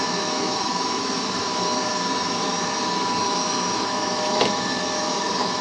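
Goodman gas furnace's motor running with a steady hum and an even whine. A light click comes about two-thirds of the way through.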